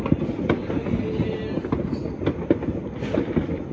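Distant fireworks and firecrackers going off all over a city at once: countless overlapping bangs and pops merge into a continuous crackling rumble, with a few louder single bangs standing out.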